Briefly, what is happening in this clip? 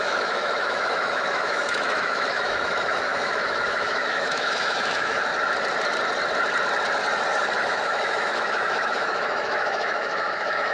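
G scale model train running along its track, heard from a camera riding on it: a steady mechanical whirring and rattling of wheels and drive, with a few short clicks.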